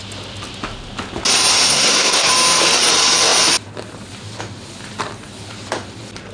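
A small electric appliance motor switched on for about two seconds, running steadily, then cut off suddenly, with light clicks and knocks before and after.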